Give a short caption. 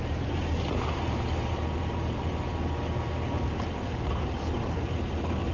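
2010 Land Rover LR4's V8 engine running steadily at low revs as the truck drives the trail.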